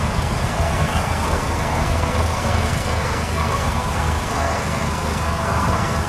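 Steady low rumble of open-air background noise; right at the end a jet aircraft's sound begins to swell as it approaches.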